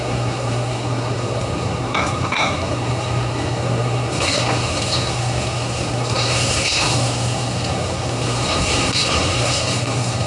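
Metal spatula stirring and tossing crawfish in a carbon steel wok over a low sizzle, with two sharp clinks a little over one and a half seconds in and repeated scraping strokes against the wok in the second half.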